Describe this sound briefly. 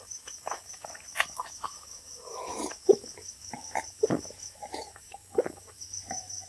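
Close-up eating sounds: fingers mixing rice and dal on a steel plate.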